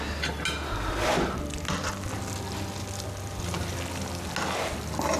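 Metal spoon stirring freshly cooked rice pilaf in a stainless steel pot: soft scraping and shuffling of the grains, with a few sharp clinks of the spoon against the pot.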